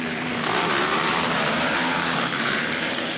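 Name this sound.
ATV engine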